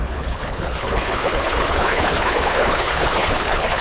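Shallow river running over rocky rapids: a steady rush of water that builds within the first second.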